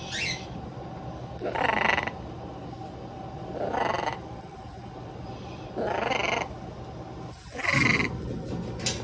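A severe macaw giving a series of about five short, raspy calls, one every second or two.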